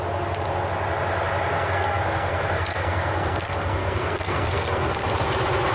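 Steam locomotive approaching under steam, a steady low rumble that grows louder toward the end. A few sharp clicks sound now and then over it.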